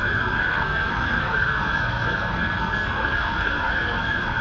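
An emergency vehicle's siren sounding over steady city traffic rumble.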